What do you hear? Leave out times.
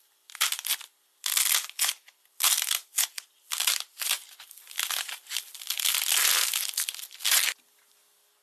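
Hardened glossy coating on a soft clay lump cracking and crunching as hands squeeze and bend it, in irregular bursts of crisp crackling.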